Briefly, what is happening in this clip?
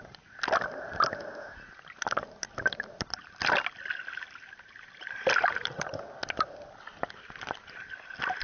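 Muffled gurgling and sloshing water picked up by a camera held underwater, with scattered clicks.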